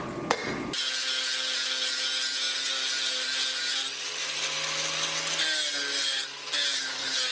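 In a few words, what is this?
hammer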